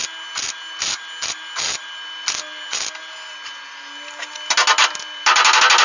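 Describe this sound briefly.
Flux-core wire welder stitch-welding sheet metal on a truck fender.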